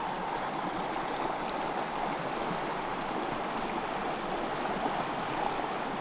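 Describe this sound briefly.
Small freestone mountain stream flowing, a steady rush of running water.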